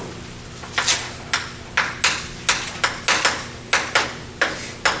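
Chalk writing a word on a blackboard: a quick run of sharp chalk taps and strokes, about three a second, beginning about a second in.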